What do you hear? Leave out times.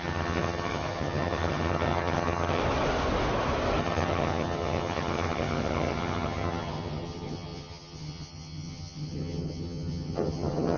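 Freight train of open box wagons passing at speed: a rumble and clatter of wheels on rail that builds as it arrives.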